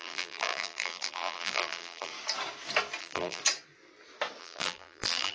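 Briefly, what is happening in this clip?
Homemade pipe bender being worked by hand: steady metal clicks, knocks and rubbing from its frame and lever.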